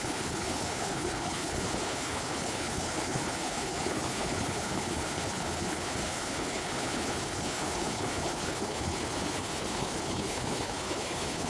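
Fast-flowing forest stream rushing over rocks in a small cascade: a steady, even rush of water.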